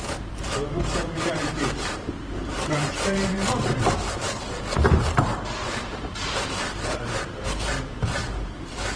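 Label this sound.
scraping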